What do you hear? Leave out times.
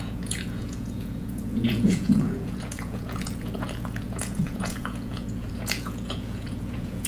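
Close-miked chewing and wet mouth clicks of a person eating soft fried puri bread with curry.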